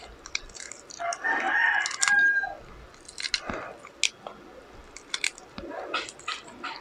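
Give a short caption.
Close-up eating sounds: the shell of a whole shrimp crackling as it is peeled by hand, with chewing and small clicks throughout.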